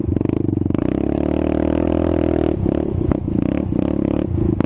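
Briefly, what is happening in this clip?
ATV engine running and revving up and down again and again as it rides a sandy trail, with rattles and knocks from the machine jolting over bumps.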